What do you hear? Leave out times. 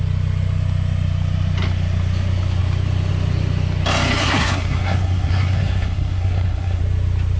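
An engine idling steadily, with sharp metallic clinks and scrapes from a tow bar being fitted.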